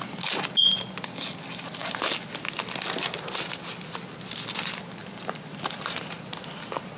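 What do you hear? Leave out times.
Plastic toy packaging crinkled and torn open by hand, with irregular crackling and sharp plastic clicks as a blind-box canister is handled and its lid pried off.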